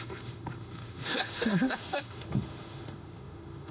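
Engine of a BMW E36 running steadily at low revs, heard from inside the cabin; the engine is still cold and is not being revved.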